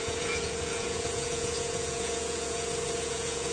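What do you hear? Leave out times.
A steady machine hum holding one constant tone, under faint scrubbing of a sponge dragged through wet paint on a metal panel.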